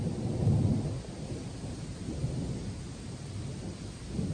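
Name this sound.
thunder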